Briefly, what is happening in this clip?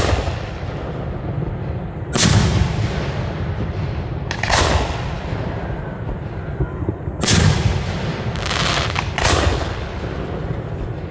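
Aerial firework shells bursting one after another.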